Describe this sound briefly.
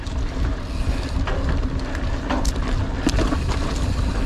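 Mountain bike ridden fast over rough trail: wind rushing over the microphone and tyre rumble, with frequent knocks and rattles from the bike over bumps.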